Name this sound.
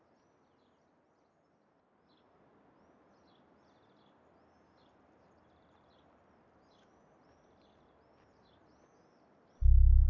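birds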